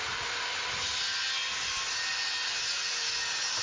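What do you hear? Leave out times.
Circular saw cutting stair-stringer notches into a 2x12 board, running continuously with its pitch sagging and recovering as the blade takes load.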